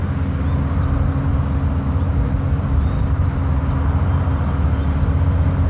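Steady outdoor background: a low rumble, with a faint steady hum that comes in about a third of a second in.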